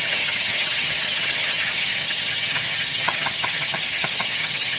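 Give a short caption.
A few light metal clinks.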